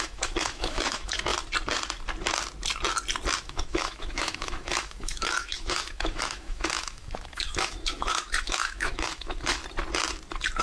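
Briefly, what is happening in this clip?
Close-miked crunching and chewing of frozen passion fruit pulp coated with buckwheat and black seeds: dense, crackly crunches all through, mixed with a metal spoon scraping and scooping the seeds off a wooden board.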